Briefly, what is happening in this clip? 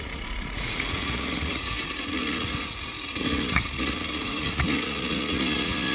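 KTM 300 XC-W two-stroke single-cylinder dirt bike engine running under way, its pitch rising and falling as it is revved.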